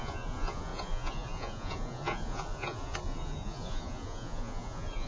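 A pigeon landing on a car roof with a brief flutter of wings at the start, then light, irregular clicks as its claws tap on the metal roof while it walks.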